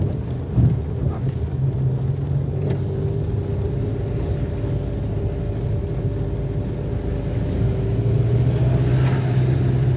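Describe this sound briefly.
Car driving in heavy rain, heard from inside the cabin: a steady engine and road hum with rain on the windshield.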